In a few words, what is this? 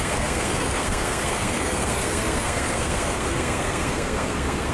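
stream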